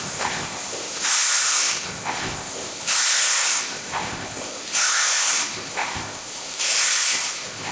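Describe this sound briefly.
Print-and-apply labeling machine running.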